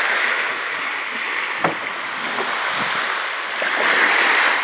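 Small waves lapping and washing up a sand-and-pebble shore, the wash swelling twice, with a faint click about one and a half seconds in.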